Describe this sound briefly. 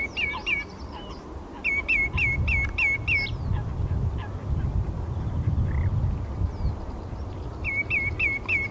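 Male reed bunting singing.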